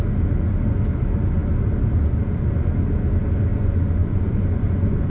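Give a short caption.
Diesel regional train running steadily at about 80 km/h, heard from inside the driver's cab: a constant low rumble of engine and wheels on the rails.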